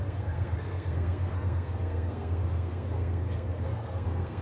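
Steady low rumble and running noise of a passenger train coach in motion, heard from inside the coach.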